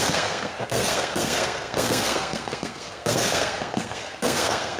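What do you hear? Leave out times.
A 61-shot fireworks cake firing: a rapid, continuous string of shots launching and bursting overhead.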